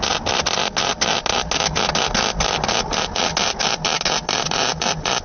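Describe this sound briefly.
MIG welder crackling as it welds a steel subframe connector into a car's floor pan.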